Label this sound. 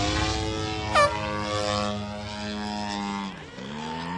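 RC airplane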